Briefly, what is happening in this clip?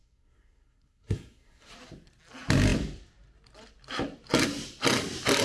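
Cordless Makita impact driver driving a self-drilling screw into the aluminium rail of a roof tent base, in short trigger bursts.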